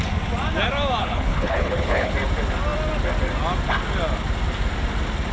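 Crane truck's engine running steadily with a low rumble while a hydraulic crane lifts a metal kiosk, with men's voices calling out several times over it.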